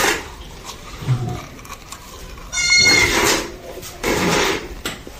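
A goat bleating several times in short calls; the call about two and a half seconds in is high and wavering.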